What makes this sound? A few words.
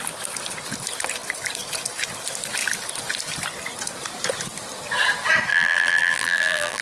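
rooster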